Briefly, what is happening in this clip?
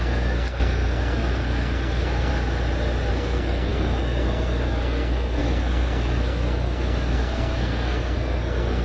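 Steady low hum and hiss of machinery in a fabrication shop, with a TIG torch tack-welding a steel pipe joint.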